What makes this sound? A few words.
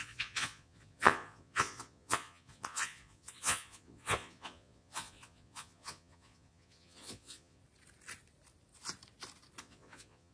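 slime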